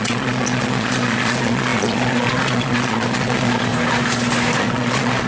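Water sloshing and splashing as a plastic gold pan of concentrates is swirled and dipped in a tub of water, with many small splashy ticks. A steady low hum runs underneath.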